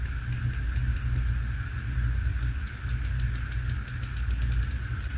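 Windage turret of a Steiner S432 prism optic being turned by hand, its detents giving a run of faint, sharp clicks, about four to five a second, coming faster near the end.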